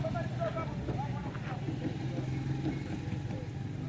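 Engines of road vehicles running with a steady low hum as a pickup truck and a motorcycle move off along the road, with people's voices mixed in.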